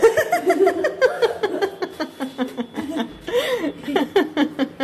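High-pitched laughter: quick repeated bursts of giggling, about four or five a second.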